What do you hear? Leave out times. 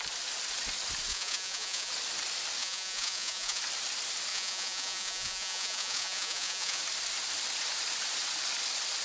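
Heavy downpour, rain and possibly hail drumming on a street and a tiled roof as a steady, dense hiss.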